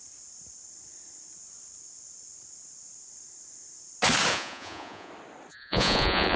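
Crickets trilling steadily, then two loud bangs about a second and a half apart, the second with a long echoing tail. The sound source is a single-shot NEF 12-gauge shotgun firing a heavy 440-grain hollowpoint slug.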